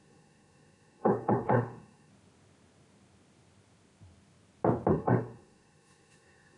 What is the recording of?
Knock on Door 2
Knock on door
door, knocks